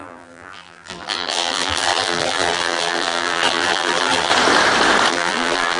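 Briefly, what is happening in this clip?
Congregation applauding.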